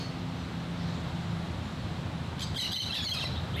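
Birds chirping over a steady background hiss, with a short burst of high chirps about three seconds in.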